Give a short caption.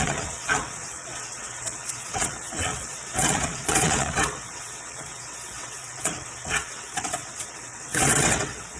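Food sizzling faintly in a frying pan, with scattered clicks and knocks of kitchen utensils against the pan.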